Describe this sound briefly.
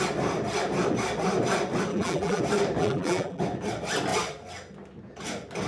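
Hacksaw cutting back and forth through the soft aluminium lock body of an ABUS four-wheel combination bike lock, in quick even strokes; the blade bites easily into the soft metal.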